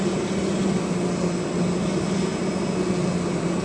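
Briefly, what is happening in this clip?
Vibrating knife cutting machine running while it cuts shapes out of a printed sheet: a steady, unchanging low mechanical drone.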